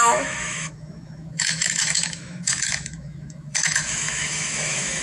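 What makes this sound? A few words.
clicking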